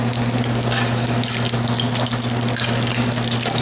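Pork chops frying in oil in a stainless steel skillet: faint, scattered crackles and spatters over a steady low hum.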